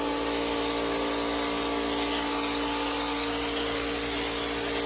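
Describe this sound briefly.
Compressed-air hopper spray gun hissing steadily as it sprays cork render onto a wall, over a steady machine hum.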